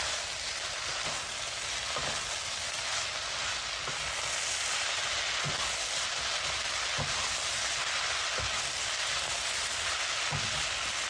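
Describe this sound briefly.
Yakisoba noodles with pork, carrot and cabbage sizzling over high heat in a frying pan while being stir-fried with a wooden spatula. The hiss is steady, with a few sharp knocks.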